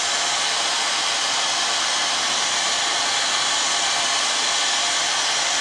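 Paint-stripper hot air gun running steadily, blowing hot air onto heat-shrink tubing to shrink it: an even fan-and-air rush at constant strength.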